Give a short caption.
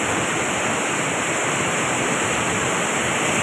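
Floodwater rushing through a dam's causeway and sluices, a steady noise of flowing water.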